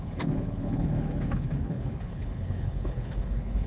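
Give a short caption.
Car driving on a concrete road, heard from inside the cabin: a steady low rumble of engine and tyres, with a couple of sharp knocks.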